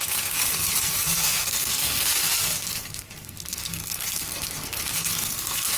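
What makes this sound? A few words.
shower cap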